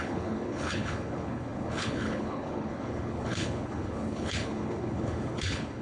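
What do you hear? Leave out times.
Kitchen knife slicing through a tomato and tapping on a cutting board.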